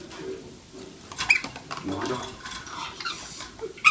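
A pet black-capped lory scratching and clattering about its cage in an uneven run of small clicks and rattles, with sharper clatters about a second in and near the end.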